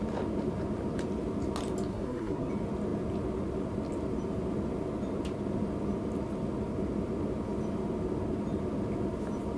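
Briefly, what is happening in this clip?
A cat eating from a plastic food bowl: scattered faint wet clicks of chewing over a steady low background hum.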